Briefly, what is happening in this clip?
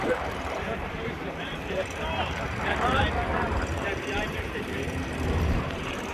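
A motorboat's engine running with a steady low rumble as the boat passes close by, with indistinct voices talking in the background.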